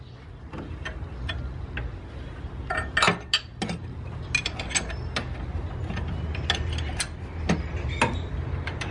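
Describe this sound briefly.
Irregular metallic clicks and clinks of hand tools and parts being handled on a diesel engine's cylinder head.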